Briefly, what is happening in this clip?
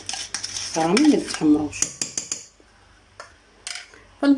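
A metal spoon scraping chocolate dessert cream out of plastic pots and clinking against a stainless steel bowl of whipped cream: repeated scrapes and taps, with short squeaky scrapes that rise and fall in pitch.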